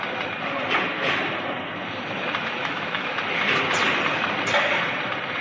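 Automated carton packing line running: a steady mechanical clatter from the machinery and conveyor, with several short hisses as the pick-and-place arm works.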